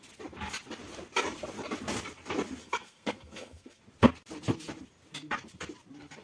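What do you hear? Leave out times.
Flat-pack furniture panels and metal fittings being handled and set together on a hard floor: irregular knocks, taps and scrapes.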